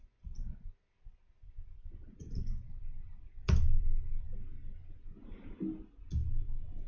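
A few scattered keystrokes on a laptop keyboard as a terminal command is typed, with one sharper click about three and a half seconds in.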